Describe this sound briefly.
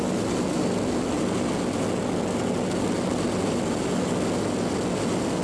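A Lisunov Li-2's twin Shvetsov ASh-62IR nine-cylinder radial engines and propellers running steadily on final approach, heard from inside the passenger cabin as a loud, even drone.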